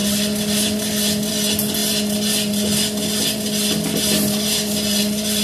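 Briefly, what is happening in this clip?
Motorized treadmill running steadily.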